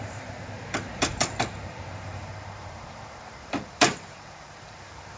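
Sharp clicks and knocks from hand tools working on the barn door's hardware: four in quick succession about half a second in, then two more about three and a half seconds in, the last the loudest.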